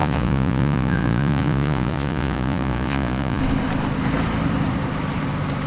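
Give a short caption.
Toyota 4Runner engine running at low, steady revs as the SUV crawls slowly over trail rocks, giving a constant low hum.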